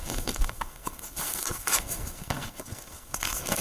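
A small cardboard box of blessing cards being handled and a card drawn out: soft paper and card rustling with scattered light clicks and taps.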